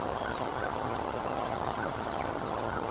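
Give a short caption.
Steady outdoor hiss of open grassland.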